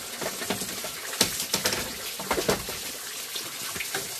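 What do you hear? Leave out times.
Water running and splashing.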